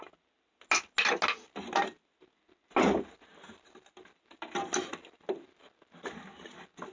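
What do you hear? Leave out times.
Wooden baton knocking on the spine of an MTech full-tang fixed-blade knife, driving it down through a pine board: a long series of sharp knocks, some single and some in quick runs, with stretches of rough cracking as the blade splits the wood.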